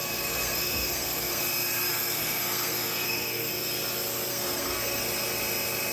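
Electric pressure washer running steadily, its motor and pump humming under the rush of the water jet spraying into the opening of a fuel tank to wash out metal debris.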